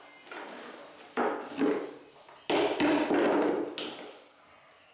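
Hammer striking the nails of carpet tack strip to fix it to the floor: about five sharp, unevenly spaced blows, each with a short ring.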